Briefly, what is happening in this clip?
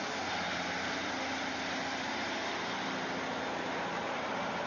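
Class 156 diesel multiple unit pulling away from the platform, its underfloor diesel engines running steadily under power, with a hiss over the top.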